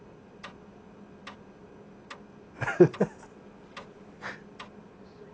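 Internal 3.5-inch floppy disk drive reading data: sharp, unevenly spaced clicks of the read head stepping across the disk, with one louder burst about three seconds in. It is loading more of the video file from the disk after the playback position was skipped ahead.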